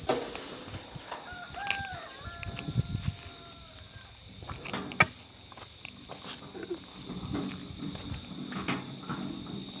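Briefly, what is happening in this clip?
Steel crowbar levering at a buried rock in dry soil: scattered sharp knocks and scrapes of the bar against stone.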